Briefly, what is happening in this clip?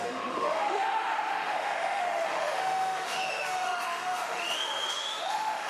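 Football crowd shouting and cheering a goal, with some clapping.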